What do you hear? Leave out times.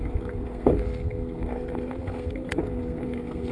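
Water rushing and splashing against the bow of a racing kayak under way, heard up close at the hull, with a steady low hum underneath and an occasional knock.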